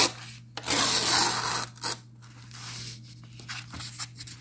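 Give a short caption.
A printed sheet of paper being ripped along a ruler edge, in several short bursts of tearing with pauses between.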